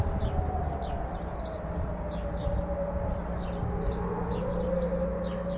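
Civil defence sirens sounding across the city: one long steady wail whose pitch sags slightly and climbs back about four to five seconds in. Short high chirps repeat over it a few times a second, with a low rumble underneath.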